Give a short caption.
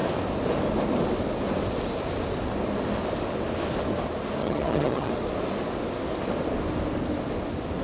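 Steady rush of choppy inlet water and wind buffeting the microphone, with a Dusky center console's single Evinrude 250 outboard running underneath as the boat passes.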